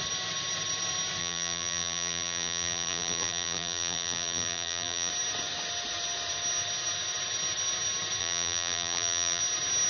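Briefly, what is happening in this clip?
Small motor of a kinetic painting machine running steadily, a constant whir with a thin high whine held at one pitch.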